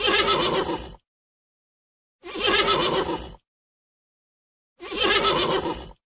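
An animal call, a wavering cry of about a second, repeated three times about two and a half seconds apart with dead silence between.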